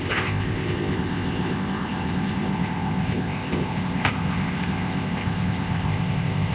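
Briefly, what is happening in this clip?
John Deere tractor's diesel engine running hard as it pulls a heavily loaded trolley up a slope.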